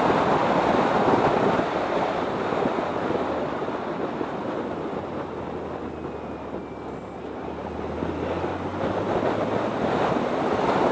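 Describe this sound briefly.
Car driving at speed.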